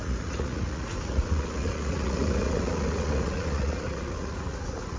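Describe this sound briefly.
A steady low rumble of a Hyundai Solati van standing with its engine running, under the whir of its automatic sliding-door motor.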